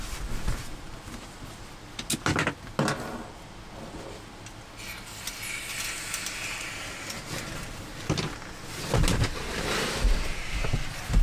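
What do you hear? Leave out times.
A camping mat being unpacked from its fabric stuff sack: a zipper, the rustle of the sack's fabric, and several sharp knocks.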